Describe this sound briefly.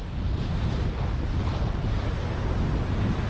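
Steady wind noise buffeting the microphone over the wash of sea waves.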